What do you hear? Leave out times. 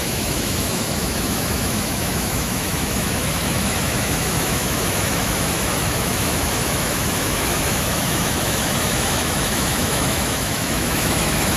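Storm-swollen mountain creek in flood, whitewater rushing down a rocky gorge and over boulders as a steady, powerful rush of water.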